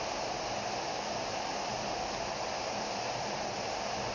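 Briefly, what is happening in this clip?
Underground waterfall in a limestone cave plunging into a marble pool: a loud, steady rush of falling water.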